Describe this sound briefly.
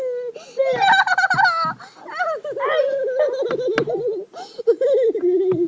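Children giggling and laughing, their high voices rising and falling throughout.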